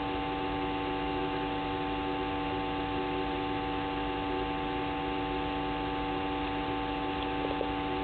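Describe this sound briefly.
Steady electrical hum made of several unchanging tones.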